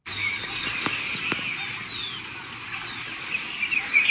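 Birds chirping over a steady hiss of outdoor background noise, starting after a brief break in the sound, with two faint clicks about a second in.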